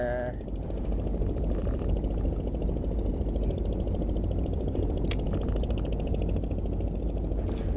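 Wind buffeting the microphone over choppy sea water, a steady heavy rumble, with the faint fast even ticking of a spinning reel being wound under it and a single sharp click a little past halfway.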